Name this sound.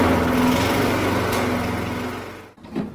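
lawn mower engine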